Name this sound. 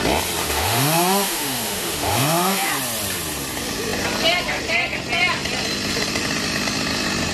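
chainsaw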